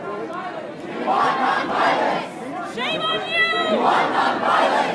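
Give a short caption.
Large protest crowd shouting and yelling, many voices overlapping at once.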